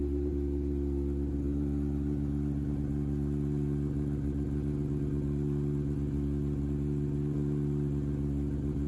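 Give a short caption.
Toyota 4A-GE 1.6-litre 16-valve four-cylinder race engine idling steadily at an even, unchanging pitch.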